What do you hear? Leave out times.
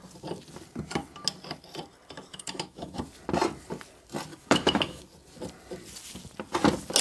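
Hand tools, locking pliers and a spanner, clinking and knocking against the iron body of a Sentinel steam waggon regulator valve as it is taken apart, in irregular metallic clanks.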